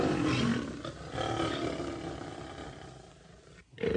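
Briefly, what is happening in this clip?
A male lion roaring.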